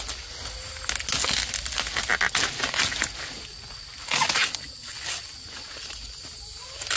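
Dry plant material rustling, crackling and tearing in irregular bursts, busiest in the first half.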